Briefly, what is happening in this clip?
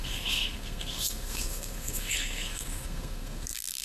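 Protective white screen wrap being peeled off the front of a new iPhone 12.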